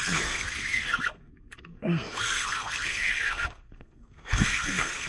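A hand line being hauled in hand over hand, with three pulls of about a second each: the line hisses and rubs over hands and gunwale, with short squeaks.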